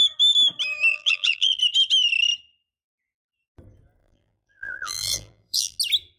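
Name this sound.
magpie-robin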